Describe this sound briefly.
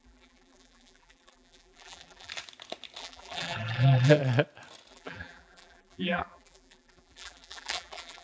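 Trading-card pack wrappers crinkling and tearing open while cards are pulled and handled, in a run of short, uneven rustling bursts.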